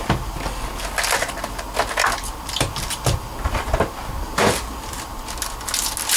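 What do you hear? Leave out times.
Hands opening a sealed 2022 Limited football hobby box and its silver foil-wrapped pack: scattered taps, rustles and tearing of cardboard and foil.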